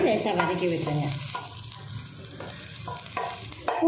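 Chopped garlic sizzling in hot oil in a stainless steel pan, a steady hiss, while a wooden spatula stirs it, knocking lightly against the metal a few times.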